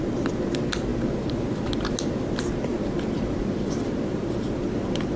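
Fingers working the small plastic parts of a GoPro Hero4 Silver action camera: a few short, faint clicks and snaps, the sharpest about a half and two seconds in, over low room hiss.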